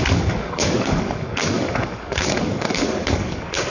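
Funke Fireball 200 firework cake firing shot after shot: a rapid, irregular string of sharp cracks and bangs, two or three a second, as each shot launches and bursts.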